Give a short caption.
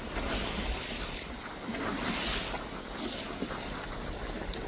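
Wind buffeting the microphone in repeated gusts over the rush of water and waves around a boat on open water, with a steady low rumble underneath.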